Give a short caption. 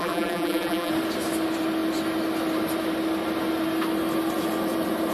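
Cabin noise inside a Tupolev Tu-204 airliner as it taxis: the engines at idle give a steady hum with one strong held tone over an even rush of air.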